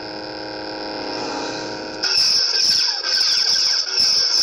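Custom lightsaber's Crystal Focus v5 soundboard playing the Mad Cow's Hero sound font: a steady electric hum, then, about two seconds in, much louder swing and clash effects with sweeping pitch and several sharp hits as the hilt is moved.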